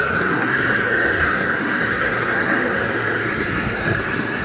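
Propane jet burner under a crawfish boiling pot, running with a steady, even rushing hiss.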